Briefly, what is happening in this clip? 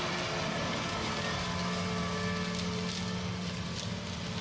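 John Deere 8245R tractor's six-cylinder diesel engine running steadily under load while pulling a Case IH chisel plow.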